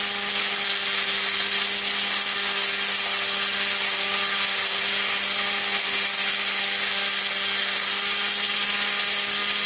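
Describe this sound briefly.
Small electric drill running steadily with an even hum while its 3 mm bit grinds a hole into an 8 mm ruby ball.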